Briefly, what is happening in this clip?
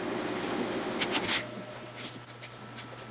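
Interior sound of a stopped JR East E231-series commuter train car at a station platform.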